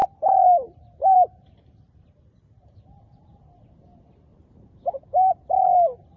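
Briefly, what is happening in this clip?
Spotted dove cooing.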